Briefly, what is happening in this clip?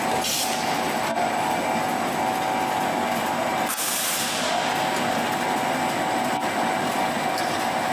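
PVC medical tube extrusion line running: a steady machine drone with several fixed whining tones from its motors and haul-off.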